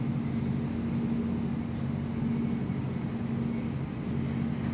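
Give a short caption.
Steady running noise heard inside an NS VIRMm double-deck electric train travelling at speed: an even rumble with a steady low hum.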